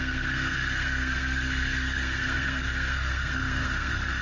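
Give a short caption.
de Havilland Tiger Moth's four-cylinder inverted inline engine and propeller running steadily in cruise, with wind rushing over the wing-mounted camera's microphone. The drone holds level, wavering only slightly in pitch.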